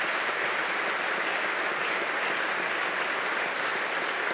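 Large crowd applauding, a steady, dense clapping that holds at an even level.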